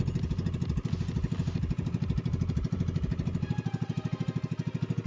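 Small engine of an outrigger fishing boat running at a steady speed, with a fast, even putter.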